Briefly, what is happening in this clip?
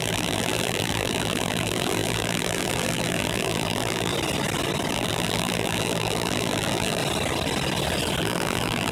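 Helicopter engine and rotor noise heard from inside the cabin in flight: a loud, steady drone with a constant low hum and a steady high whine over it.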